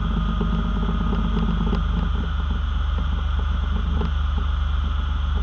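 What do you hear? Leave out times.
Diesel engine of a B-double tipper semi running steadily while the tipper is raised to dump the load.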